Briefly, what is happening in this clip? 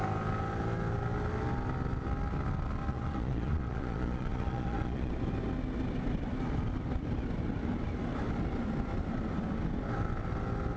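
Motorcycle engine running under way, its pitch rising and falling as it speeds up and shifts, over heavy wind rumble on the microphone. A few short horn beeps sound from time to time.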